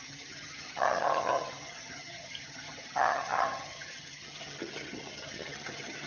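Water splashing into a plastic basin in three short bursts as a puppy is washed, with softer rustling of a wet cloth near the end.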